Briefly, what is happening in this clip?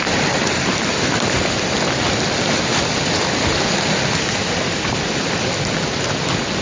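Steady rushing hiss of water, with a few faint scattered ticks.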